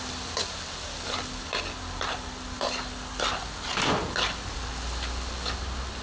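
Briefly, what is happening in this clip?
A metal ladle scraping and clacking against a steel wok as mung beans and pork are stirred and sautéed, over a light sizzle.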